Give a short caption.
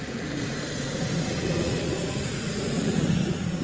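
JetCat P300 Pro model turbine in the Krill ARES XL jet, idling on the ground with a high thin whine over a steady rushing exhaust.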